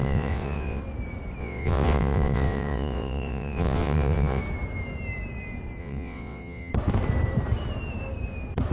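Aerial firework shells bursting overhead: five sharp bangs spaced two to three seconds apart, each followed by a crackle and a low rolling rumble.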